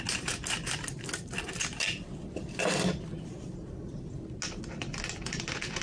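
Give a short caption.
Electric angle grinder spinning a plywood cylinder while sandpaper is held against it. After some handling clicks and a brief run.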